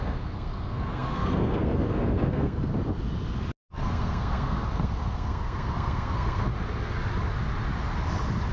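Road traffic noise with heavy wind rumble on the microphone while moving along a street. The sound cuts out for an instant a little over three seconds in.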